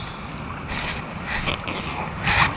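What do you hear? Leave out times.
Several short splashes and rustles as a small hooked fish is brought to hand on a fly line, over a steady outdoor hiss.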